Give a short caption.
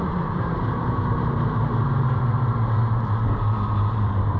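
Snowmobile engine running under way, its pitch dipping and climbing again several times as the throttle is eased and reopened.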